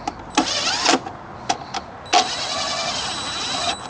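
DeWalt cordless drill/driver running in short bursts as it drives screws into the hub on top of a metal AC disconnect box: a brief run about half a second in, then a longer run of about a second and a half. Sharp clicks come between and at the start of the runs, the loudest just as the longer run begins.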